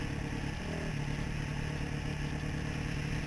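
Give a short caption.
2003 Honda CRF450R dirt bike's single-cylinder four-stroke engine running at a steady trail-riding pace.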